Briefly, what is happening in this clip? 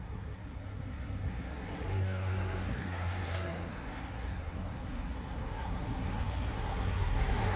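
Road traffic on a city boulevard.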